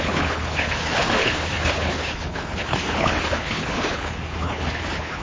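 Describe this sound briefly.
A Wheaten Terrier digging in beach sand with its front paws, a run of quick scratchy scrapes, over small waves washing ashore and wind on the microphone. A low steady hum runs underneath.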